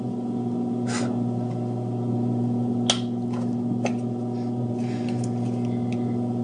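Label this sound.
electrical hum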